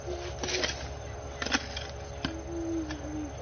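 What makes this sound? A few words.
hoe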